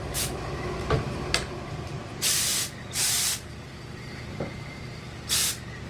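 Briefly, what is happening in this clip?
Professional hose-fed steam iron giving about ten short blasts of hissing steam into a mink fur coat, some in quick succession, over a steady low hum.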